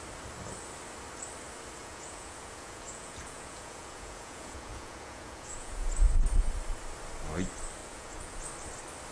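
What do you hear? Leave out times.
Water sloshing and splashing in a shallow tub as a koi is held and turned by hand, over a steady background hiss.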